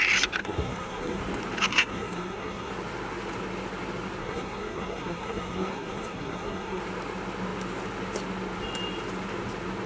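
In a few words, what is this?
background hum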